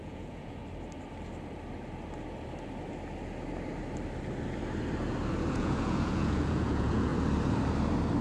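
Noise of a road vehicle, steady and growing gradually louder over several seconds, loudest near the end.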